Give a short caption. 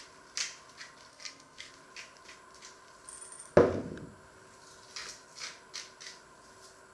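Light clicks and taps of food prep on a wooden worktop.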